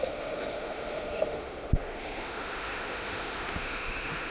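Muffled water noise heard through a submerged action camera's housing, with one short low thump about one and a half seconds in; a moment later the camera breaks the surface and the sound opens up into open-air water noise.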